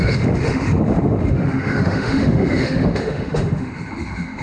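Passenger coaches rolling past at close range, their wheels knocking and rumbling over the rails, getting quieter near the end as the last coach goes by.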